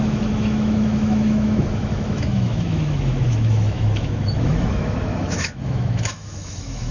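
Dump truck's diesel engine heard from inside the cab, running at raised revs, then slowing down over a couple of seconds and picking up again. Two short sharp noises come near the end.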